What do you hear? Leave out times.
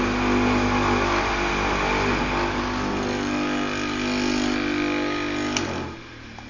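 Electric motor of a homemade knife sharpener running with its white corundum grinding wheel spinning, a steady hum.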